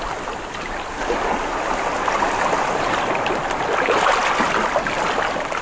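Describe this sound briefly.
Water washing in waves.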